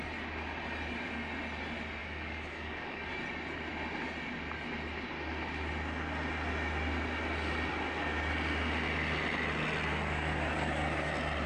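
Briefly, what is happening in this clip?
The 12303 Poorva Express's LHB coaches run past at high speed with a steady rumble of wheels on rail.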